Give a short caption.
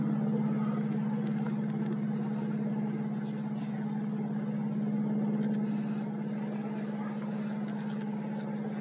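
An engine idling: a steady low hum that holds unchanged, under faint hiss.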